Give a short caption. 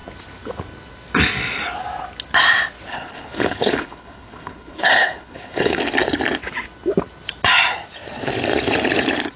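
A woman drinking noodle-soup broth straight from a stainless steel bowl held to her lips, close to the microphone.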